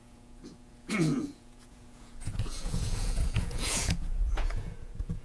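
Handling noise from a handheld Zoom video recorder being picked up and moved: a short falling tone about a second in, then a low rumble with irregular thumps and a brief scrape.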